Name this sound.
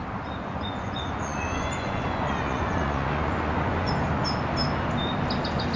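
traffic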